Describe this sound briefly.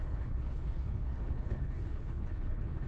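Renault Master camper van driving on the road: steady low engine and road rumble.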